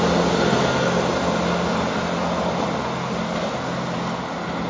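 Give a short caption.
British Rail Class 158 diesel multiple units running on their underfloor diesel engines.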